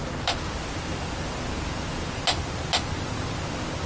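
Sper Scientific 840026 Geiger counter clicking three times at random intervals, the last two about half a second apart. These are individual counts at roughly background rate: the canned fish shows no discernible radioactivity above the room's air.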